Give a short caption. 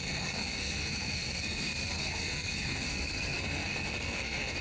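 F-35B's F135 jet engine and lift fan running at high power for a short takeoff.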